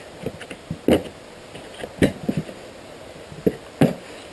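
Snap latches of a plastic hard case clicking open and the lid being lifted: four sharp clicks spread over a few seconds, with a few softer knocks between them.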